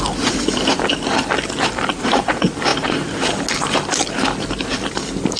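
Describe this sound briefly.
Close-up crunching and chewing of a red American apple: sharp, irregular crunches as the crisp flesh is bitten and chewed.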